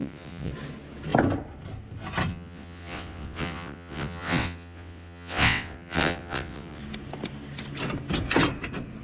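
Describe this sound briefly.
Steel brake pedal and pedal support being worked into place under a car's dashboard, making irregular knocks and clunks of metal against metal.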